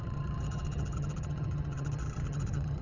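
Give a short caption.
Steady low rumble of a car driving along the road, heard from inside the cabin through the dash cam's built-in microphone.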